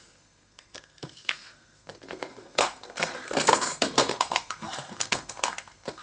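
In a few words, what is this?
rummaging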